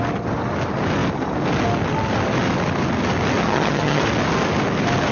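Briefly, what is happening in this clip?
Wind rushing over the microphone of a moving motorcycle, a loud, steady rush with engine and road noise underneath.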